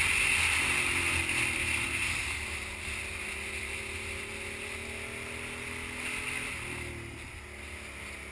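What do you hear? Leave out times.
Sport motorcycle engine at riding speed, heard from the bike with wind rushing over the microphone.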